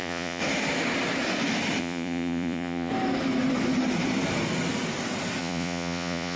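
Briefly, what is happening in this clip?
Electric multiple unit passenger train passing close by.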